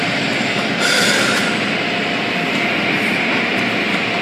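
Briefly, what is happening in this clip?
Automatic car wash heard from inside the car: water spraying and spinning cloth brushes beating against the glass and body in a steady wash of noise.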